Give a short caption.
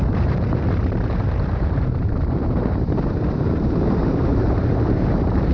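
KTM 1290 Super Adventure R's V-twin engine running on a gravel road under heavy wind noise, the bike slowing overall.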